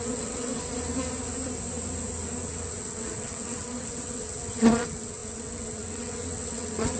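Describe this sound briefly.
A swarm of honeybees humming steadily in a dense cluster as it moves into a wooden hive box.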